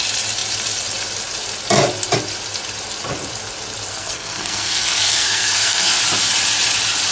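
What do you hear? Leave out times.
Shrimp sizzling as they fry in oil and spice paste in a nonstick pot, stirred with a spatula.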